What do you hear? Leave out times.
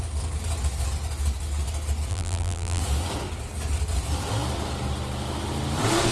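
Race truck's V8 engine with open headers idling steadily.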